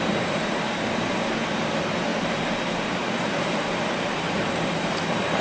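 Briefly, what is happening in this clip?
Steady background room noise: an even hiss with a low hum. It shows no distinct handling sounds from the atomizer parts.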